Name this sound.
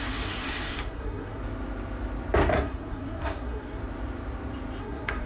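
cordless drill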